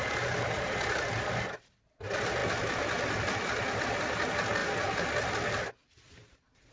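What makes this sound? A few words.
overlocker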